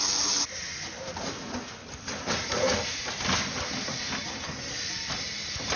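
A cordless power tool runs loudly on the front bumper bolts of a 1969 Dodge Charger for about a second and a half and cuts off suddenly. Then come scattered knocks and clanks of the loosened steel bumper, valance and grille parts being handled and lifted off.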